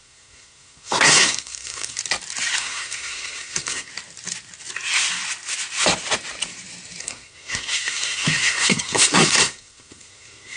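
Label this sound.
paper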